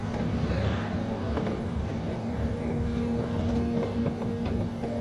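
Vehicle engine and tyre noise heard from inside a moving vehicle: a steady low rumble with a constant hum, a second, higher hum joining about halfway through.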